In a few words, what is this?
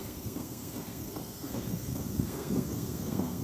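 traffic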